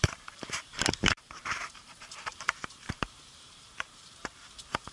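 Irregular clicks, taps and short scuffing rustles, the handling and clothing noise of a body-worn camera as its wearer walks, with the loudest cluster about a second in and sparser clicks about half a second apart after that.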